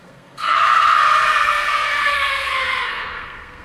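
A loud, high-pitched scream that starts suddenly about half a second in, its pitch sliding slowly down as it fades out over about three seconds.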